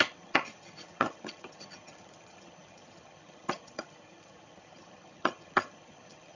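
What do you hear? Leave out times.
Kitchen knife blade patting and tapping a mound of minced sardine namerou against a wooden cutting board to shape it.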